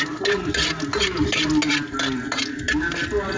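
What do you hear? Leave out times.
A spatula stirring and scraping chopped pieces frying in oil in a black wok, with frequent clicks and scrapes of the utensil on the metal over a light sizzle.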